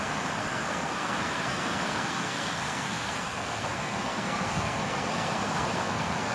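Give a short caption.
Sea surf breaking and washing up the beach: a steady rushing noise that swells and eases gently.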